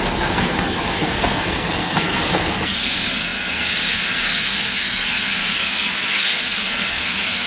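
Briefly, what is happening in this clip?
Cuban sugar-mill steam locomotive running close by with a heavy low rumble.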